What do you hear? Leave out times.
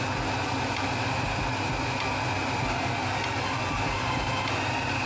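Steady hum and hiss of a lidded wok steaming hard on a lit gas burner.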